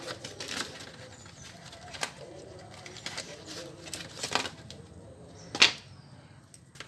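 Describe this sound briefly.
Cardboard and plastic packaging handled by hand as a neckband headphone is pulled free of its cardboard insert tray: rustling and scattered clicks.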